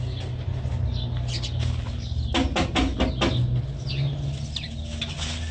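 A quick burst of bird wing flaps, about six sharp claps in a second, over scattered small bird chirps and a steady low hum.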